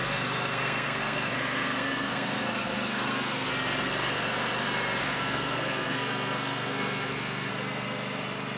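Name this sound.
garden tractor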